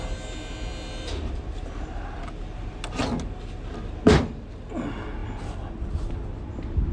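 A heavy wooden beam being dragged off a steel flatbed, knocking and scraping. There are a few light knocks, then one loud knock about four seconds in.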